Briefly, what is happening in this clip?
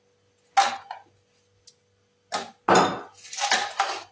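Kitchen handling noises: a few short rustles and scrapes.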